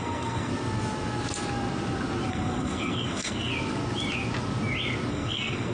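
Lineman pliers snipping through steel welded-wire tails: two sharp clicks about two seconds apart, the second louder. A bird chirps five short notes through the second half.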